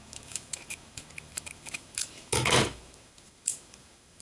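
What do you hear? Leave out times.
Steel scissors snipping and clicking on a thin plastic drinking straw.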